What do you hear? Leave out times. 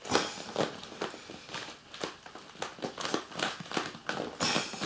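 PVC fabric of an inflatable dinghy tube crinkling and rubbing under the hands as the old valve's inner clamping piece is worked out through slits cut in the tube: irregular crackles and scrapes.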